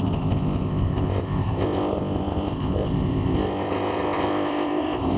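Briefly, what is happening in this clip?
Pit bike's single-cylinder four-stroke engine revving up and falling back again and again as the rider accelerates, shifts and rolls off along a dirt track.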